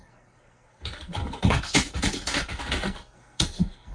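Typing on a computer keyboard: a quick run of keystrokes beginning about a second in and lasting a little over two seconds, then one more key press near the end.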